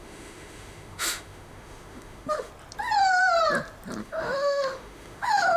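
Four-week-old German wirehaired pointer puppy crying in a series of high, downward-sliding whines and squeals, about four in the second half, while its muzzle is held for an oral syringe dose. A single short click comes about a second in.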